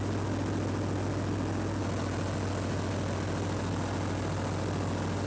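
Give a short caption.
A 1941 Waco biplane's engine and propeller drone steadily in flight, a constant low hum under the rush of wind in the open cockpit.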